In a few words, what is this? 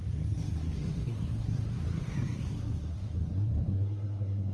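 car exhaust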